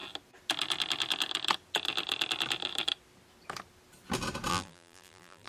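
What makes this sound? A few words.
clicking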